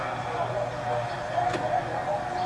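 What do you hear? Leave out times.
Muffled, indistinct voices from arrest footage being played back over room speakers, with a steady low hum.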